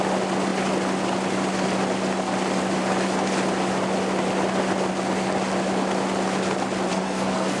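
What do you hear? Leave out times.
Motorboat under way at steady speed: a steady engine hum under a loud rush of wind and water over the bow, with wind buffeting the microphone.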